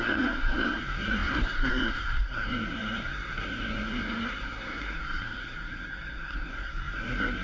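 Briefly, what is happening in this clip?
Enduro dirt bike engine heard on board while ridden hard, revving up and falling back again and again as the rider accelerates and shifts along a dirt track.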